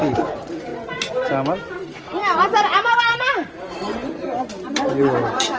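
Several people talking over one another in chatter, with one higher voice calling out about halfway.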